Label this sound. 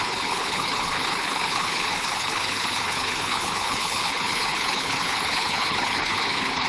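bus engine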